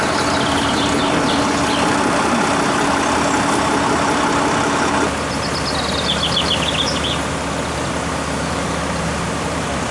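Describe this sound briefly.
Heavy lorry's diesel engine running steadily, a low even hum.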